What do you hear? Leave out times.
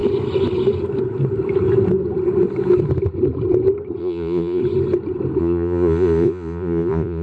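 Muffled underwater sound: a steady low drone.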